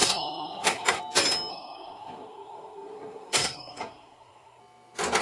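1972 Bally Little Joe electromechanical pinball machine in play: sharp mechanical clacks with the ringing tones of its retrofitted chime set (two door chimes and a bell) hanging on after the strikes. The hits come in a run early on, thin out to two single strikes in a quieter middle stretch, and pick up again quickly near the end.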